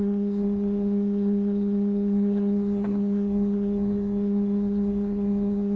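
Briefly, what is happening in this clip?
Trolleybus at a standstill, its electrical equipment giving a steady hum with a few higher overtones.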